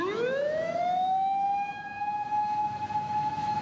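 Japanese fire engine's siren winding up from low to a high, steady wail over about a second and a half, then holding it.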